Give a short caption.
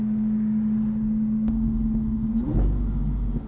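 Lamborghini Aventador Roadster's V12 engine heard from the cabin while driving.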